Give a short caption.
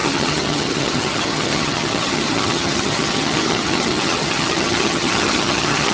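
Plasser & Theurer PM 1000 URM track renewal machine running.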